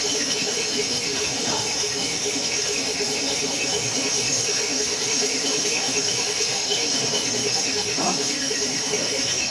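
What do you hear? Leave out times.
Cylinder boring bar cutting out an engine block's cylinder bore: a steady, high-pitched squeal from the cutter over the running machine.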